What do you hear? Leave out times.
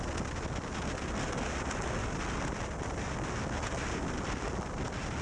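Steady, loud wind noise buffeting the microphone of a motorcycle travelling at road speed, over the low rumble of the bike and its tyres on the road.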